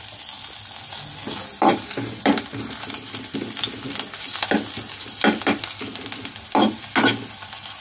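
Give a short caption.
Ginger juliennes and green chillies sizzling in hot mustard oil in a steel kadhai, stirred with a steel ladle that knocks and scrapes against the pan again and again.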